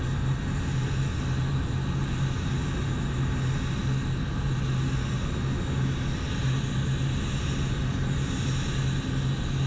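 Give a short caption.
Steady noise of a paint spray booth's ventilation with a low hum, and the hiss of a gravity-feed compressed-air spray gun spraying base coat.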